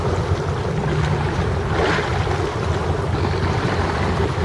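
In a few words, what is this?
waves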